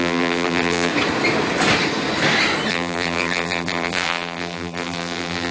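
Class 302 slam-door electric multiple unit running slowly along the platform, with clusters of short high squeaks and clicks from its wheels in the middle. About two-thirds of the way through, the sound drops abruptly to a quieter, steadier train hum.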